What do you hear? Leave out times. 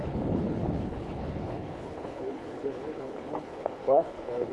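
Mountain bike rolling on a dirt singletrack, picked up by a helmet camera.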